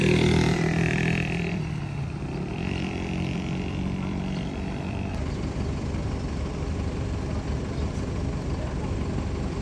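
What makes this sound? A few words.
vehicle engine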